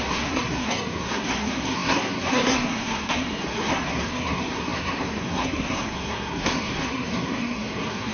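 Freight train of open-top wagons rolling past at low speed, a steady rumble with repeated wheel clicks over the rail joints and a louder clatter about two and a half seconds in.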